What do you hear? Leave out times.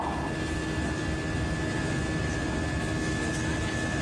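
Jet airliner cabin noise in flight, heard from inside the cabin.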